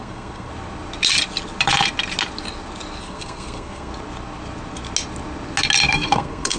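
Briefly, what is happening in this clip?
Hard plastic kit parts clicking and clattering as they are handled and set down on a table, in two short bursts with a single sharp click between them.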